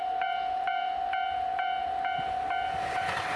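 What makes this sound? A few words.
crossing bell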